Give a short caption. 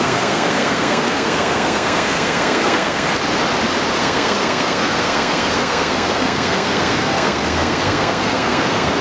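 Loud, steady rush of floodwater pouring through the open sluice gates of a river barrage, the river running above its capacity.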